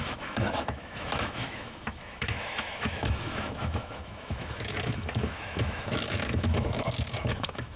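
Ratchet and extension clicking in short runs as a mounting bolt on a pickup's accelerator pedal sensor assembly is driven in, mixed with scattered knocks and scrapes of the tool. There is a quick run of clicks past the middle and a longer, denser one near the end.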